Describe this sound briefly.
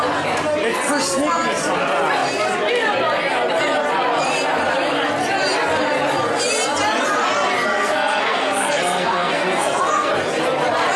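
Many voices talking at once: loud, overlapping party chatter in a room.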